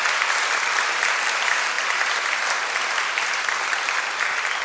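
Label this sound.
applause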